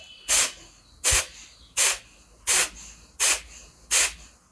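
Kapalbhati breathing: a run of sharp, forceful exhalations through the nose, seven evenly spaced puffs at about three every two seconds, with silent passive inhalations between.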